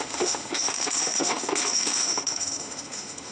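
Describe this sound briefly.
Baby's soft cloth ball toy jingling and rattling as it is batted and kicked, with a run of light knocks and rustles.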